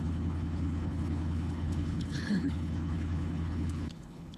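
Car engine idling: a steady low hum with a fast, even pulse that cuts off abruptly about four seconds in.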